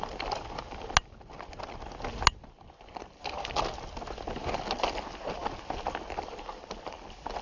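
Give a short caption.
Mountain bike riding over a rough, rocky trail: tyres crunching over stones and the bike rattling, with a steady rumble and a stream of small knocks, and a couple of sharper knocks late on.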